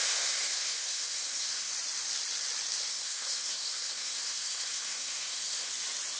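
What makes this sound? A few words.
waterfall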